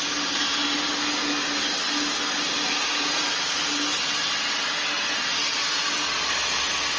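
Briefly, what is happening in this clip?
Cordless drill running steadily, spinning a round brush that scrubs soapy foam around the heat-exchanger coil of a Vaillant gas wall boiler.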